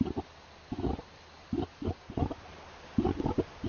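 Volcanic mud pot bubbling: gas rising through thick hot mud and escaping in a string of short, low gurgles, about six in four seconds at uneven intervals.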